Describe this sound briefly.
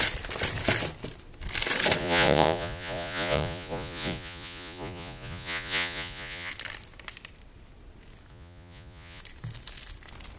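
Clear plastic piping bag crinkling and rustling in irregular bursts as gloved hands fill it with whipped body butter and work it down, with two sharp knocks along the way.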